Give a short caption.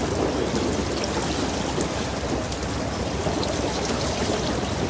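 Rushing, churning water of a container ship's wake surging along a concrete riverbank, a steady noise with no engine tone standing out.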